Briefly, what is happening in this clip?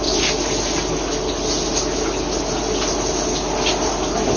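A shower running: water spraying steadily, with small sharp splashes and spatters scattered throughout.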